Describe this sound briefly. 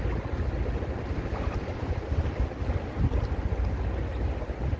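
Small ocean waves washing in over rocks and sand.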